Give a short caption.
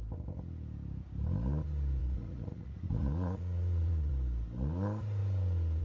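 Vauxhall Corsa VXR Nurburgring's turbocharged four-cylinder engine being revved through a 2.5-inch non-resonated stainless steel cat-back sport exhaust with sports cat.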